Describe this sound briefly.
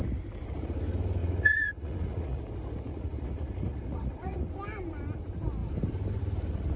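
Cattle lowing as working dogs move the mob, over a steady low rumble.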